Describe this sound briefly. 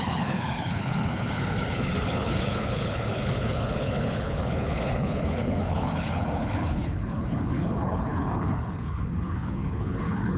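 Two ship-launched missiles, one after the other, each a loud, steady rushing roar of the rocket motor with a sweeping whoosh that rises and falls in pitch as the missile climbs away.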